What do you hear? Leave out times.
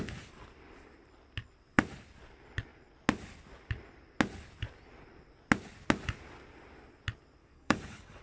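Fireworks display: aerial shells bursting in a fast run of sharp bangs, each trailing off briefly.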